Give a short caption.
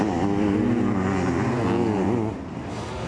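Sidecar motocross outfits racing, their engines revving up and down in pitch as they accelerate and pass, with several machines heard at once.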